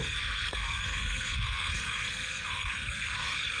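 Steady chorus of frogs calling, with a single faint click about a second in.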